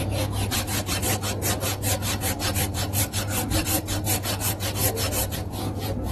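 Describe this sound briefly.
A small plastic lighter part is scrubbed by hand in quick rubbing strokes.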